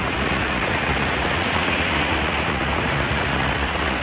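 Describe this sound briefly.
Steady rain falling, with a low steady hum underneath.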